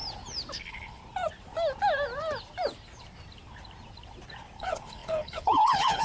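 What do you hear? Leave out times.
A string of different animal calls.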